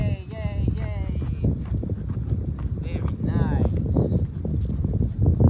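A corgi whining in short, falling cries: a cluster near the start and more around the middle. Footsteps patter on the asphalt underneath.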